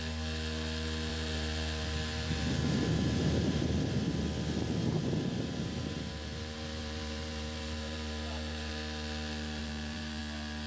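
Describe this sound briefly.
Small DC motor spinning a CD fan blade, running with a steady whirring hum.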